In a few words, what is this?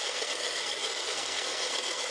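milling machine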